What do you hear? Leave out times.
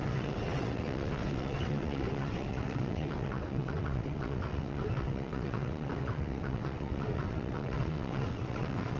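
Siemens Vectron electric locomotive sounding a short horn blast, its pitch dropping.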